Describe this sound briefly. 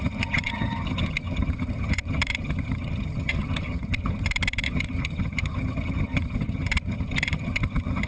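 Wind buffeting a GoPro's microphone as a mountain bike rides a rough dirt track, a steady loud rumble with frequent clicks and rattles from the bike jolting over bumps.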